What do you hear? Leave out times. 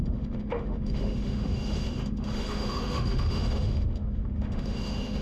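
Sailboat self-tailing winch being cranked with a handle.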